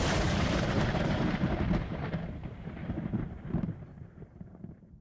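A thunderclap: a sudden sharp crack that rumbles on, with a few more crackles, and slowly dies away.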